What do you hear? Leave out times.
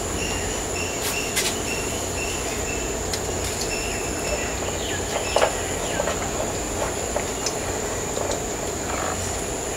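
Insects trilling steadily at a high pitch, with short repeated chirps coming and going, and a few sharp clicks.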